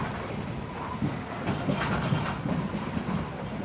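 Train rolling along the rails: a steady rumble with irregular wheel clatter, louder for a moment about two seconds in.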